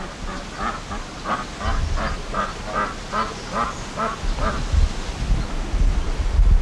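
White domestic ducks quacking, a quick run of short calls about three a second for a few seconds, then another run near the end.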